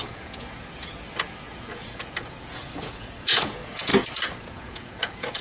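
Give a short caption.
Ratchet wrench with an 8 mm socket clicking as the throttle body mounting bolts are loosened.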